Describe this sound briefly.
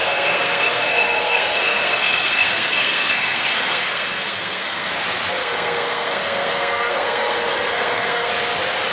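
Three-rail O-gauge model freight train rolling past on its track: a steady rush and clatter of wheels on rail.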